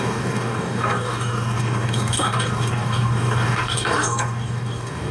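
Trawler's engine running as a steady low hum, with a few short metallic clinks that ring briefly, about a second, two and a half and four seconds in.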